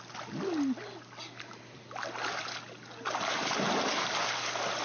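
Pool water splashing as a child swims face-down and kicks, the splashing loudest from about three seconds in.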